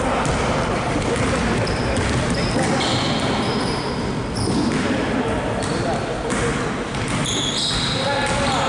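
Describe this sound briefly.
A basketball bouncing on a wooden gym floor during play, with players' shouts and calls echoing in a large sports hall.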